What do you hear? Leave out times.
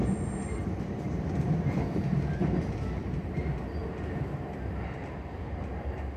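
Cabin noise of a Keiyō Line electric commuter train running on its rails: a steady rumble of wheels on track with some clickety-clack, growing gradually quieter as the train nears Minami-Funabashi station.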